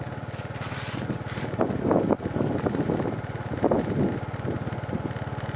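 A small engine running steadily, a low drone with a fast, even pulse, with a few louder irregular noises over it about two and four seconds in.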